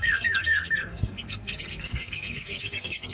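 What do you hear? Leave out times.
Many small songbirds calling at once in a noisy, overlapping chorus. It is made of quick runs of short falling whistled notes, high chirps and trills.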